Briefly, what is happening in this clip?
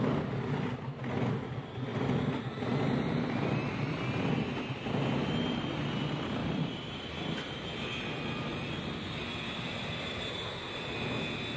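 A motor-driven machine running with a rumbling rattle.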